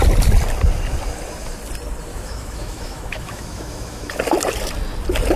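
A hooked trout splashing at the water's surface as it is played in toward a landing net: a burst of splashing about half a second in, and a cluster of smaller splashes near the end.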